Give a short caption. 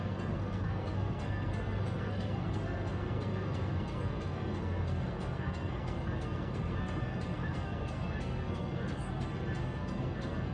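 Diesel freight locomotive engine running, unseen, giving a steady low hum over even noise.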